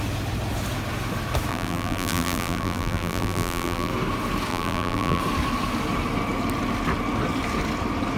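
Southerly 115 yacht's inboard diesel engine running steadily, with raw cooling water being discharged from its exhaust, the sign that the engine's water cooling is flowing.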